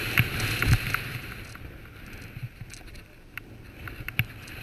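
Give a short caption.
Snowboard running fast downhill.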